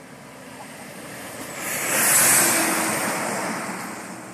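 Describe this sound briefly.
Highway traffic passing.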